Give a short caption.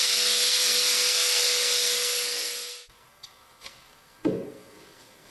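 Power tool spinning an abrasive paint-stripping wheel on sheet steel.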